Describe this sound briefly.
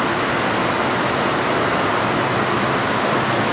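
Steady low drone from the 1,000-foot bulk freighter American Integrity passing close by, over a constant rush of water along its hull.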